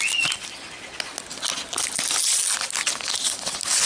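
A paper sticker packet being torn open and crinkled by hand. There are bursts of crackling near the start and again about two seconds in.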